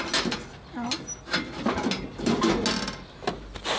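Pizza peel knocking and scraping at the mouth of a small pellet pizza oven as a pizza is taken out: a run of irregular short knocks and clicks, the loudest about two and a half seconds in, with a brief murmur about a second in.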